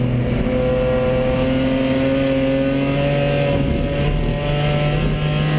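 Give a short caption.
BMW E30 325i race car's straight-six engine heard from inside the cabin under racing load.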